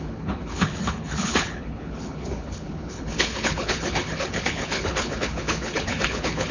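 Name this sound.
shaker bottle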